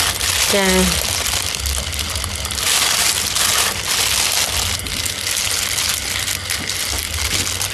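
Plastic glove crinkling and rubbing as a hand squeezes and mixes sliced raw beef, an irregular crackling that goes on throughout.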